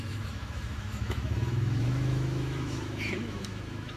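A motor vehicle's engine running past, a low hum that swells to its loudest about halfway through and then fades.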